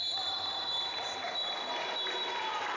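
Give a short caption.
Futsal match sounds in an echoing indoor court: the ball being kicked and bouncing on the hard floor, with players shouting.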